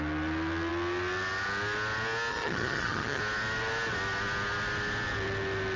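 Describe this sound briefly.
Onboard sound of a 2009 Kawasaki ZX-6R's inline-four engine racing at high revs.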